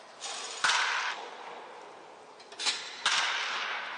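Baseball bat cracking against pitched balls in a batting cage: two sharp hits, about a second in and again past three seconds, each with a lighter knock a moment before it.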